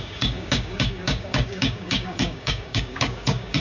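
Steady metal tapping, about three and a half strikes a second, as a hand tool is knocked against the fan end of a monoblock water-pump motor being taken apart.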